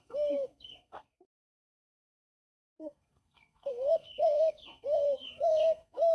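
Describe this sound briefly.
Spotted dove (derkuku) cooing in repeated phrases of short, low coos.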